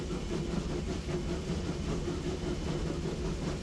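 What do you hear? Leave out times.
Inside the cab of Virginia & Truckee No. 29, a 1916 Baldwin steam locomotive, under way: a steady, loud rumble of the running locomotive and its wheels on the rails, with no break.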